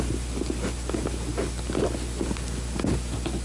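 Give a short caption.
Leather upholstery and its horsehair stuffing being handled and hand-stitched with needle and twine.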